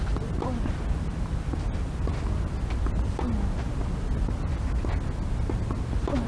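Tennis rally: three sharp racket-on-ball strikes a little under three seconds apart, with fainter knocks of the ball bouncing between them, over a steady low rumble.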